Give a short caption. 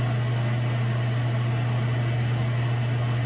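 A steady low hum with an even hiss behind it.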